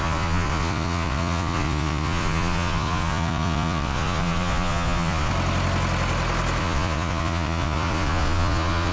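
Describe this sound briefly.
Farm tractor engine running steadily at an even pace as the tractor crawls through the bush.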